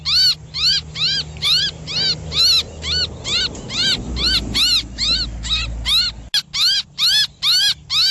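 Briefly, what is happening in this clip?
Bird-lure recording of a young bird's distress calls.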